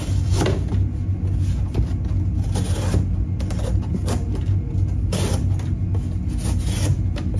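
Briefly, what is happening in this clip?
Folding pocket knife slicing through corrugated cardboard in many short, irregular rasping strokes, with the cardboard rustling and cut pieces dropping into a plastic-lined bin. A steady low hum runs underneath.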